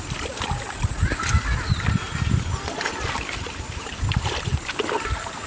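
Hands squelching and sloshing through mud and shallow water while groping for fish by hand, with irregular soft slaps and splashes.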